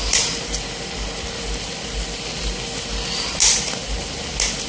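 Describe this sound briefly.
Kitchen scissors snipping a piece of grilled pork held in metal tongs: a dozen or so sharp metallic clicks at irregular intervals.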